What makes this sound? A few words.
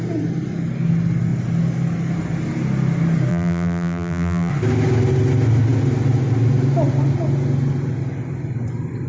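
vehicle engine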